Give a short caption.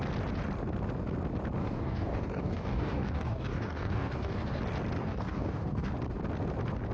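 Loud, steady wind rush buffeting the camera microphone on a motorcycle riding at about 60 km/h, with the bike's running noise underneath.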